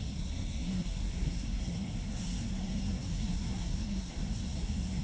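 Avalon Beyond Nova spray gun hissing as it lays a coat of clear, over a steady low drone of the spray booth's air flow.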